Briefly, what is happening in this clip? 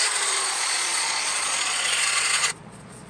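Hammer blows on metal, about a dozen spaced strikes each with a short ring.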